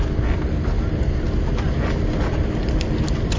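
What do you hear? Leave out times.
A boat engine running steadily with a low hum, under a heavy rumble of wind on the microphone, with scattered faint clicks.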